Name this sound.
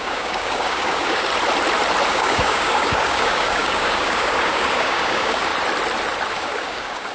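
water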